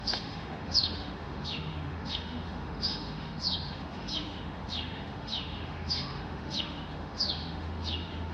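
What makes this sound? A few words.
bird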